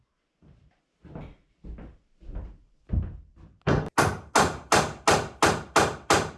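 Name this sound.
hatchet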